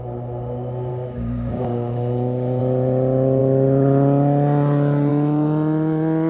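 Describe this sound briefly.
Motorcycles riding through a hairpin bend one after another.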